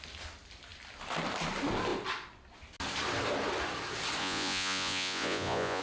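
Water running steadily, starting abruptly about three seconds in after a quieter opening.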